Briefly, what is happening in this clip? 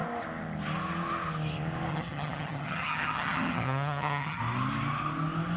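Car engine revved hard through drifts.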